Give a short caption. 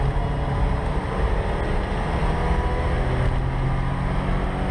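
1986 Porsche 944's naturally aspirated four-cylinder engine, heard from inside the cabin, running hard at track speed under a haze of road and wind noise.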